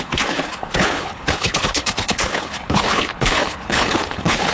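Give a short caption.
Shovel blade chopping and scraping through wet concrete against the bottom of a mixing tub.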